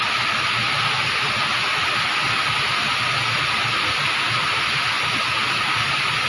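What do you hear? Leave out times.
Heavy storm downpour with strong wind, a steady rushing hiss that does not let up.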